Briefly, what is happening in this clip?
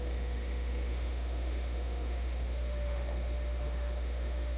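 Electric dog grooming clippers fitted with a #5 blade, running with a steady buzz as they trim a dog's coat.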